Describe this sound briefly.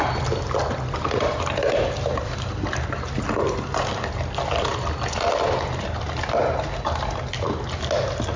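Great Dane eating wet raw food from a stainless steel bowl: wet smacking and slurping, with knocks of muzzle and food against the metal bowl.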